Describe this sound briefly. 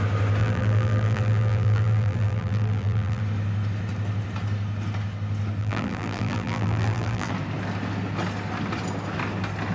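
Class 55 Deltic diesel locomotive passing under power with its coaches, its two Napier Deltic two-stroke engines giving a steady loud drone.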